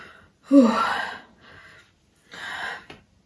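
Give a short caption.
A person gasping for breath after gulping soda.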